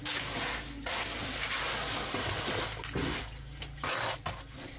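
Pots and utensils being handled, several short clattering and scraping sounds with a few sharp clicks, the longest about three and four seconds in.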